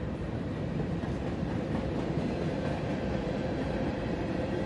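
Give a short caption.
Freight cars of a mixed freight train, here a flatcar and tank cars, rolling past close by: a steady loud rumble and clatter of steel wheels on the rails.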